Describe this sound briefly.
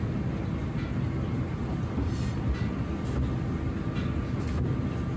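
Steady low rumble of a commercial kitchen's background machinery, with a few light clicks and taps scattered through it.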